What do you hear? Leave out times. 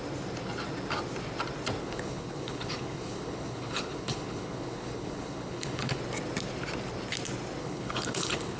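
Scattered sharp plastic clicks and taps of DDR3 ECC memory modules and DIMM slot latches as the modules are seated in an HP ProLiant DL360 G7 server's memory slots.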